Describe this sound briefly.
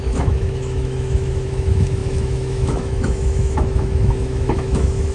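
Heavy vehicle machinery running: a steady whine over a low engine rumble, with scattered knocks and clanks, as the buried truck is pulled out.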